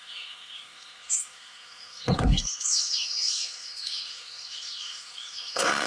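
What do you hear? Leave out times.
Sharp clicks of plastic building-block pieces snapping together.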